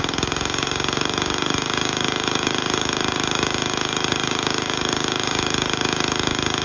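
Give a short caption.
Tesla coil discharging with a continuous electric buzz, made of very rapid pulses.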